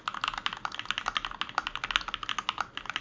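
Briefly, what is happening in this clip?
Fast, continuous typing on a custom Arisu-layout (Elis) mechanical keyboard: Durock POM switches lubed with Krytox 205g0, mounted in an FR4 plate inside a stacked acrylic case, with PBT keycaps.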